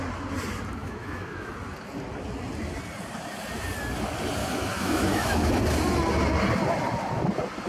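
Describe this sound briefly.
Road traffic passing close by on a wet street.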